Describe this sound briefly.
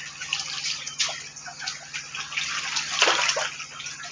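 Catfish thrashing at the water surface of a concrete pond: a constant jumble of small splashes and drips.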